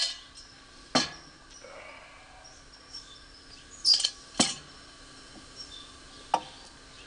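About six separate clinks and knocks, spaced a second or more apart, as camp gear is handled on a wooden picnic table, including a metal thermos being set down.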